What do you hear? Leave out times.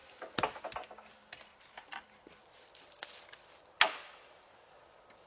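Axe chopping into the branches of a felled dead maple.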